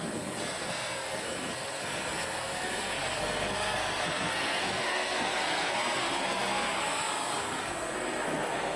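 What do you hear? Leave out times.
Heavy diesel machinery running.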